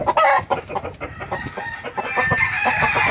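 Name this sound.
rooster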